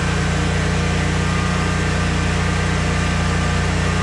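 Generac 15,000-watt portable generator engine running steadily under load, powering a central air conditioner, with a loud, even hum.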